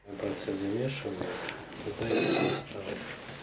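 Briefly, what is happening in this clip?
Hands kneading a sticky herb-filled dough in a plastic bowl: soft squishing and rubbing with scattered small knocks of the bowl.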